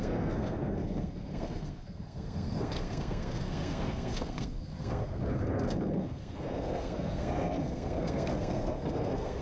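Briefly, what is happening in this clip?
Wind buffeting a helmet camera's microphone on a downhill mountain-bike run, with scattered clicks and rattles from the bike over rough ground.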